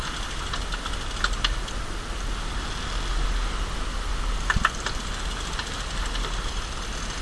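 Charter boat's engine idling with a steady low rumble under wind and water noise, while a fishing reel is cranked against a hooked fish, giving a few short sharp clicks about a second in and again about four and a half seconds in.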